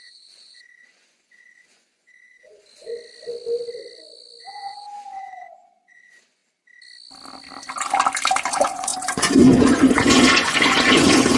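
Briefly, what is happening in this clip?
Night ambience.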